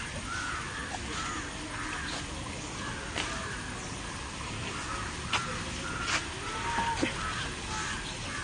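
Crows cawing repeatedly over a steady outdoor background, with a few sharp clicks.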